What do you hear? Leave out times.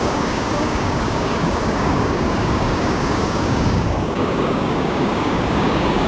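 Waves breaking and washing up a sandy beach, with wind on the microphone.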